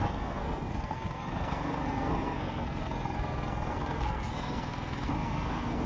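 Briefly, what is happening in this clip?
Vehicle engine running steadily on the road, with continuous low road and wind noise and a faint steady whine.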